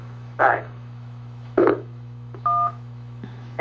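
A single touch-tone keypad beep, the two-tone DTMF tone of the "1" key, lasting about a third of a second, pressed on a phone during voicemail playback. A steady electrical hum runs under it, and two brief clipped voice fragments come before it.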